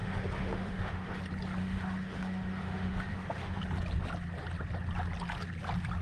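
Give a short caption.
Small motor driving a canoe, running with a steady low hum, while water splashes and rushes along the hull as it moves.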